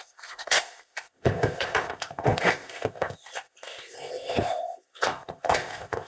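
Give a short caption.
A Creative Memories Border Maker with the Home Sweet Home edge cartridge, pressed again and again as it is stepped along the edge of dark blue paper.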